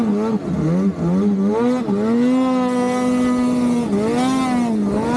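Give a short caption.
Polaris RMK Khaos snowmobile's two-stroke engine being ridden hard.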